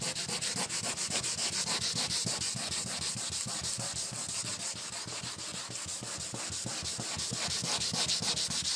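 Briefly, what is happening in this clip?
800-grit sandpaper wet-sanding by hand over the peeling clear coat of a truck fender: a steady run of quick back-and-forth rasping strokes on the wet paint.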